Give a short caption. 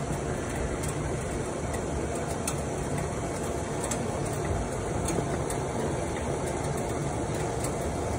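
Pot of water heating on a stove burner just short of a full boil: a faint steady hiss with scattered small ticks and pops as bubbles form and collapse on the hot bottom.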